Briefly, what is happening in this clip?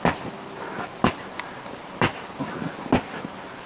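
A speed bag being punched with gloved fists, the bag smacking against a wooden rebound platform.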